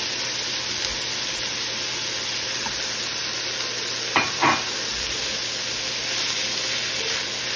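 Cold cooked rice sizzling in hot oil in a wok as a spatula stirs it: a steady sizzle throughout, with two brief louder sounds about halfway through.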